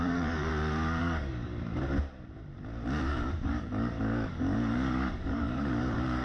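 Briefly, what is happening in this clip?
Dirt bike engine being ridden hard off-road, its pitch rising and falling as the throttle is worked on and off.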